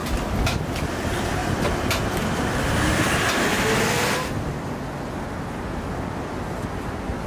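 Eggs being cracked onto cabbage on a hot flat-top teppan griddle: sharp taps of eggshells over a steady sizzling hiss. The hiss stops abruptly about four seconds in, leaving a duller steady background noise.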